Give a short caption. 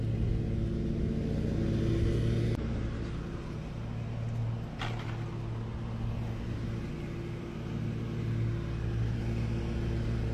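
An engine running steadily at idle, a low even hum, with a few sharp clicks and ticks from trimmer line being handled and wound onto a string trimmer head.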